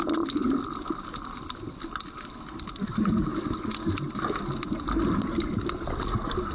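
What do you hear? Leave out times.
Water sloshing and bubbling, heard from underwater, with scattered clicks and crackles throughout.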